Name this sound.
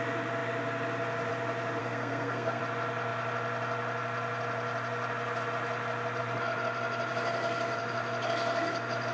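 lathe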